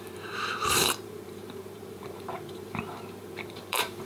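Close-miked eating sounds: biting and chewing food, with a sharp mouth click at the start, a brief noisy swell about a second in, and another sharp click about four seconds in.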